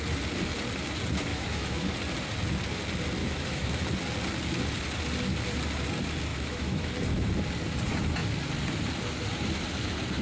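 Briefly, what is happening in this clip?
Steady rain falling on and around a car, heard from inside it over a continuous low rumble from the car and road.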